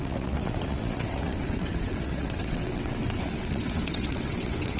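Breaded catfish frying in hot oil in a small pan on a canister camp stove: a steady sizzle with scattered small pops, more of them in the second half.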